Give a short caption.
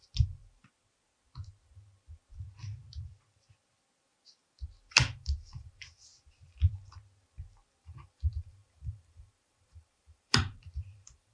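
Irregular handling sounds of cut leather pieces and hand tools being picked up, shuffled and set down on a stone work surface: soft low knocks and rustles with a handful of sharper clicks spread through.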